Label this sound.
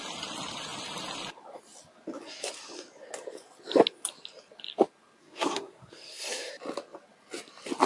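stream, tarp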